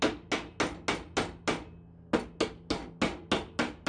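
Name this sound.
hammer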